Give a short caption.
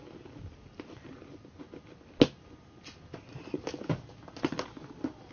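A small bag being handled and rustled.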